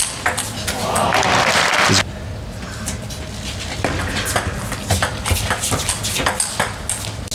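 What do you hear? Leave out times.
Table tennis ball being hit back and forth in a fast rally: quick sharp clicks off the paddles and table.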